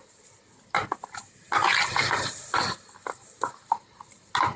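A spoon scraping and knocking thick onion-coriander paste out of a plastic container into a pressure cooker, as a series of short scrapes and taps with a busier patch about two seconds in.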